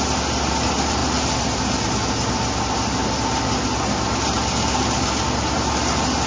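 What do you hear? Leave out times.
Tractor-driven paddy thresher running steadily, a constant machine hum with an even pitch and no change in speed.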